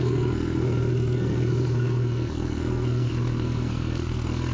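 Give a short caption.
Supercharged Sea-Doo racing jet ski engine idling steadily, a low even running note with only slight wavers.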